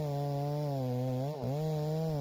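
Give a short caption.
ECHO petrol chainsaw cutting through thick sea buckthorn roots.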